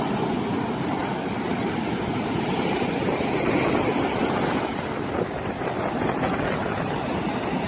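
Rough sea surf breaking on a sandy beach: a continuous wash of breaking waves and whitewater running up the sand, rising and falling only gently in level.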